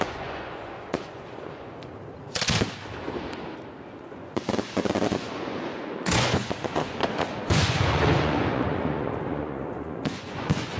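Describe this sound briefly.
Professional display fireworks: aerial shells fired from mortars and bursting overhead.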